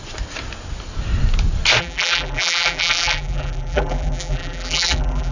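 Cordless impact driver hammering in several short bursts about one and a half to three seconds in, backing out a through-bolt of an air-conditioner fan motor, with one more brief burst near the end.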